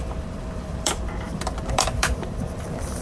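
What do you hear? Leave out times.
Steady low running rumble inside the passenger cabin of a Taiwan Railways Puyuma (TEMU2000) tilting electric train. Scattered sharp clicks and knocks come through.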